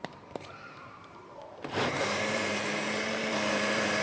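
Pensonic countertop blender switched on about two seconds in, its motor running steadily as it blends a thick dried-chili spice paste, then winding down as it is switched off at the end. A couple of light clicks come just before it starts.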